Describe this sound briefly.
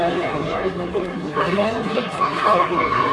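Several people talking and calling out over general crowd chatter.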